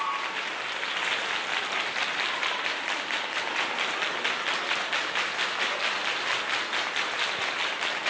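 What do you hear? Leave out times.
A crowd clapping in a steady, even rhythm to cheer a man being honoured with a garland and shawl.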